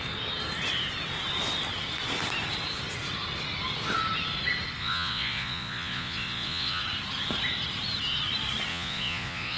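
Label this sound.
birds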